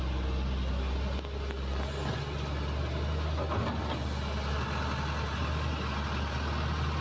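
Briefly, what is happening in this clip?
Diesel engines running steadily with a low, even hum: a Kobelco excavator and a small dump truck that pulls away loaded with fill soil.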